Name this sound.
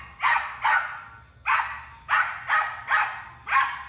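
dog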